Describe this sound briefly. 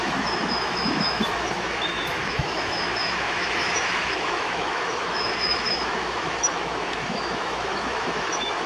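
Several runs of short, high chirps from a small bird, two to four quick notes at a time, over a steady rushing background noise.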